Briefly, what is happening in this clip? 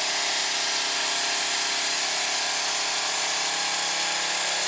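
Vintage Ford pickup's engine held at high revs during a burnout, the rear tyre spinning on the pavement.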